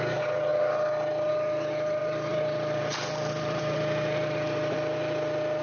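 Wolfe Ridge 35 HO hydraulic log splitter running steadily, its engine humming under a steady whine as ash rounds are split. A short burst of cracking wood comes about two and a half seconds in.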